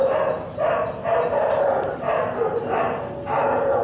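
A dog barking and yipping in excitement, in quick repeated calls about two a second.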